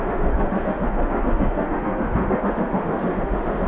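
SJ B 1323 steam locomotive working hard as it pulls a train away from a stop: a steady, loud rumble of exhaust and running gear, with faint bird chirps above it.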